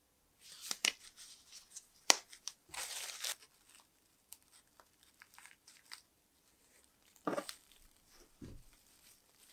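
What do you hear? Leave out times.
A few sharp clicks and handling knocks.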